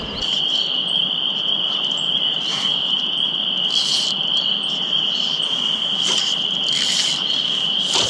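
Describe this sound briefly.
Steady, high-pitched spring night chorus of calling frogs by the lake marsh.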